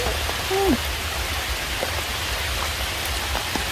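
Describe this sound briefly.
Steady rain falling on stone and leaves, with scattered drop ticks.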